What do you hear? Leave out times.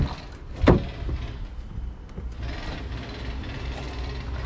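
Scania truck cab door being unlatched and opened.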